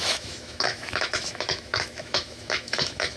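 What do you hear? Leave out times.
Bubbles of a silicone pop-it fidget toy being pressed in with the fingers, one after another.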